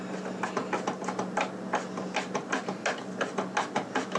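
Light clicking as a screw is turned in by hand with a screwdriver into the tile saw's plastic blade guard. The clicks are irregular at first, then come steadily at about four a second in the second half.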